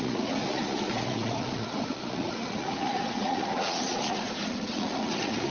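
Steady mechanical rumble with a hum, and a brief hiss about three and a half seconds in.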